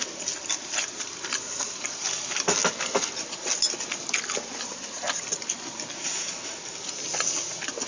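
A person chewing a mouthful of food close to the microphone, with many small wet mouth clicks and a couple of sharper clinks of tableware about two and a half and three and a half seconds in.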